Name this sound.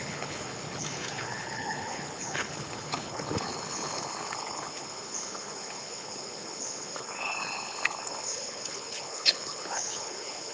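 insects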